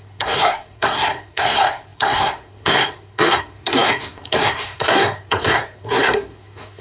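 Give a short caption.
A hand file stroking back and forth across the hacksawed end of a clamping lever's threaded stud held in a bench vise.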